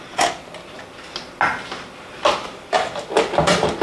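Kitchen utensils clinking and knocking, a spoon against a stainless steel mixing bowl and a mayonnaise jar. There is a single sharp click about half a second in and another about one and a half seconds in, then a quicker run of clicks and knocks over the last two seconds.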